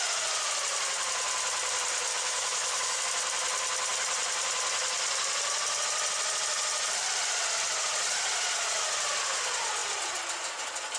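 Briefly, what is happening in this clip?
Dnepr motorcycle's flat-twin engine running freshly started after a cylinder replacement, its revs rising and falling several times under the throttle.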